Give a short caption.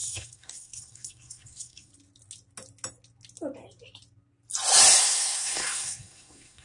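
Mustard seeds, dried red chillies and curry leaves sizzling in hot oil in a small tempering pan, a crackling hiss scattered with small pops.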